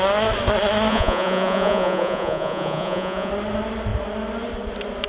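VW Golf Mk3 kitcar's rally engine revving hard as the car drives away, its pitch climbing and dropping with each gear change or lift, growing steadily fainter. A few sharp clicks near the end.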